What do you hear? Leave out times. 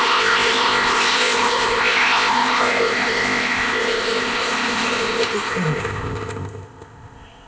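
Electric blender motor running steadily, blending a jug of milk, bananas and dates.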